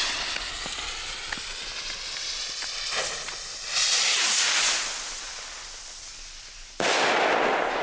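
Keller "The Face 3" skull-head firework rocket: hissing at first, a louder whoosh about four seconds in as it shoots off in a fountain of sparks, then a sharp bang about seven seconds in as it bursts into stars, the noise dying away over the next two seconds.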